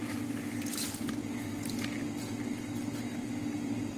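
Soaked black masoor lentils tipped from a plastic bowl into a steel saucepan of water, with a click just after the start and a short rush about a second in. A steady low hum lies under it.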